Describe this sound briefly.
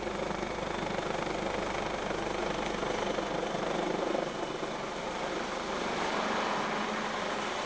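Helicopter landing, its rotor and turbine engine running loud and steady.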